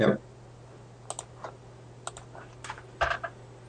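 A few faint, scattered computer clicks, keys or mouse buttons, as the next image is picked from a folder of thumbnails.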